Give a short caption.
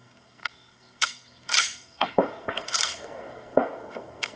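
A string of sharp cracks and metallic clacks from a bolt-action rifle being handled and fired: about ten in all.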